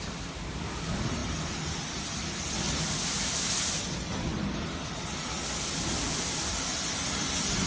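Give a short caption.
Hexagonal gabion wire-mesh weaving machine running.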